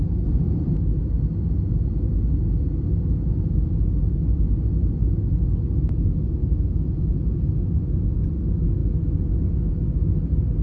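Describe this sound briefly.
Steady cabin rumble of an Airbus A320-214 on final approach with flaps extended, heard from a window seat over the wing: CFM56 engine and airflow noise with a faint steady hum through it.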